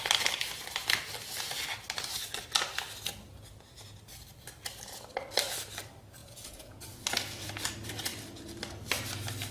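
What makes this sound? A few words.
paper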